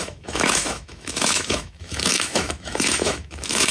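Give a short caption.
Slime being pressed and squeezed by hand.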